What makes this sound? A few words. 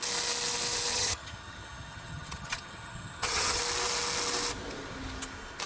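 welder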